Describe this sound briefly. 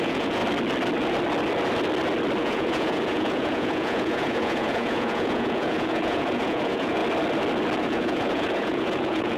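Loud, steady machinery noise in a tanker's pumproom: an even, unbroken din with faint steady hums beneath it.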